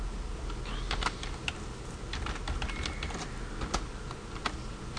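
Typing on a computer keyboard: irregular key clicks, several a second, over a low steady hum.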